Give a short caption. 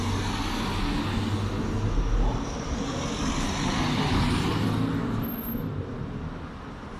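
Street traffic: a car drives past close by.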